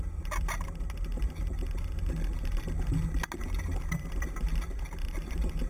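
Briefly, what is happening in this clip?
Rumble and rattle of a dog-pulled dryland mushing rig rolling fast over a dirt forest trail, with wind buffeting the handlebar camera and scattered clicks and knocks from the wheels and frame.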